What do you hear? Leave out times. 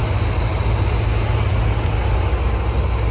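Heavy diesel engines of construction machinery running steadily, a low, even engine drone with no revving or breaks.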